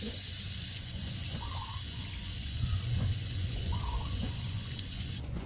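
Water running from a garden hose and splashing over an apple being rubbed clean by hand, a steady hiss that cuts off abruptly about five seconds in.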